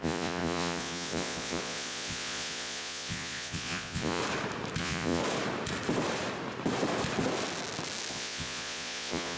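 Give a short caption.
Aerial fireworks display: shells bursting overhead in a dense, continuous barrage of bangs and crackling, with no break.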